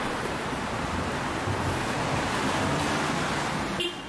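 A steady rushing noise with a low rumble underneath, with no distinct events.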